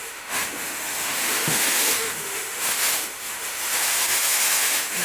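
Thin plastic bag rustling and crinkling in several surges as a plastic-wrapped hard case is lifted out of a cardboard box.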